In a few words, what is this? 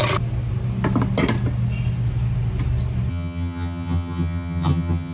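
kitchen sounds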